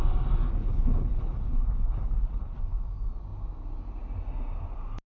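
Low, steady rumble of a car's engine and tyres heard from inside the cabin while driving. It eases off slightly and cuts off abruptly about five seconds in.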